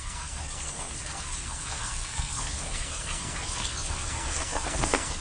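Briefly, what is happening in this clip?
Running water, a steady rushing hiss.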